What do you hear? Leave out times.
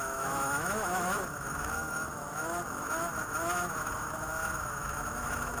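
Dirt bike engine revving hard while riding, its pitch climbing and falling again and again as it winds up and shifts or backs off.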